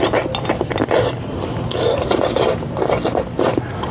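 Close-up eating sounds: slurping and chewing soft taro stalks in sardine broth, with a metal spoon clinking against a glass bowl in quick short clicks.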